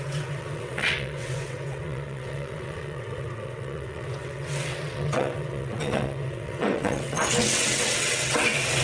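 A few clicks and knocks as a shower valve handle is turned, then the shower starts spraying about seven and a half seconds in, a loud steady hiss of running water. A steady low hum runs underneath throughout.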